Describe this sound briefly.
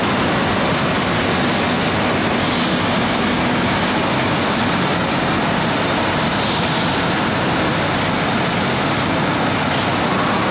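Steady machine-shop noise of a CNC spiral bevel gear cutting machine, its cutter head cutting a gear under coolant spray.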